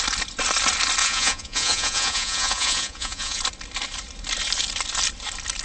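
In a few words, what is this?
aluminium foil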